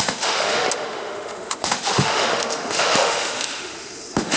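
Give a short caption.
Rifle fire on an outdoor range.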